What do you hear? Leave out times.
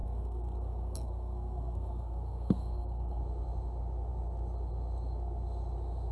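Steady low background hum, with a few faint, sharp taps and light scrapes from handling paper and a squeeze bottle of liquid glue while gluing.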